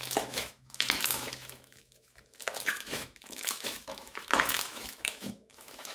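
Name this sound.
slime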